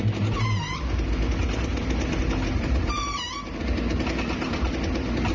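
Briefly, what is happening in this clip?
Fairground pirate-ship swing ride rushing and rumbling as it swings past, under a loud steady din.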